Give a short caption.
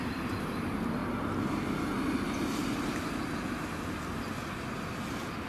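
ROPA self-propelled harvester running in the field.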